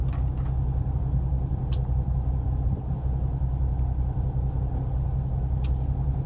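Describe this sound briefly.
A fishing boat's motor running steadily, a low, even hum, with scattered light clicks over it.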